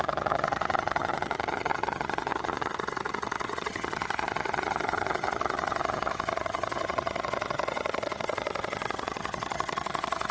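Dematron DM-1280 computer-controlled industrial pattern sewing machine stitching a curved seam through upholstery material at speed. Its servo drive motors hum under a rapid, even run of needle strokes, and the pitch rises and falls slightly as the head follows the curve.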